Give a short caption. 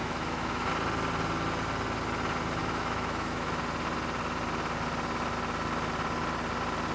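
Steady engine sound like a diesel tractor running under light load.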